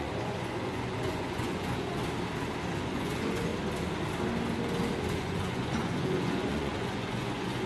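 Diesel engine of an ACE pick-and-carry hydra crane running steadily as the crane drives with a slung load of aluminium ingots, with a light irregular clatter on top.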